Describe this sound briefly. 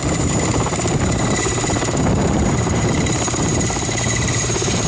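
Mi-8 helicopter running on the ground with its main rotor turning. Its twin turboshaft engines and rotor make a loud, steady rumble, with a high turbine whine held on two steady pitches.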